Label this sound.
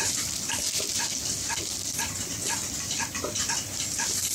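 waving cat toy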